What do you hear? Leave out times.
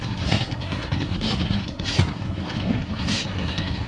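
Steady engine and road noise of a moving vehicle on a concrete road.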